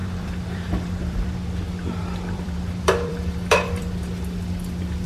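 Egg-battered sandwiches deep-frying in hot oil in a pan: a steady sizzle over a low hum. A metal slotted spoon clinks sharply against the pan twice, about two and a half and three and a half seconds in.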